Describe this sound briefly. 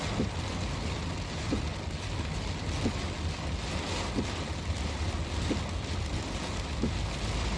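Heavy rain pattering on a car's roof and windshield, heard from inside the moving car, with countless small drop ticks over a steady low rumble of the car on the wet road.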